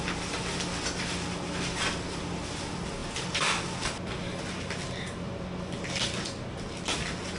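A parcel wrapped in plastic and packing tape being handled and opened: light rustling with a few sharp clicks and knocks, the loudest about three and a half seconds in, over a steady low hum.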